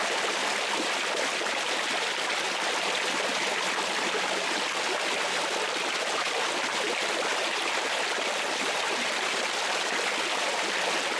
Ulm, Germany - Fountain near Ulmer Münster
one of the many fountains around the Münster
4 July 2009, ~14:00